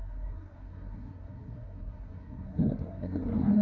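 Low, steady background hum with no other events for nearly three seconds, then a person's voice murmuring indistinct words near the end.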